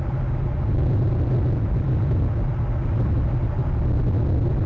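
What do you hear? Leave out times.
A steady low rumble, unbroken throughout.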